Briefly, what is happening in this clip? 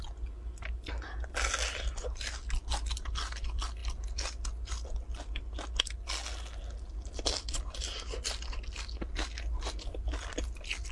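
Close-up crunching and chewing: a person biting into a crisp, crumb-topped round pastry, with many small crackles throughout over a steady low hum.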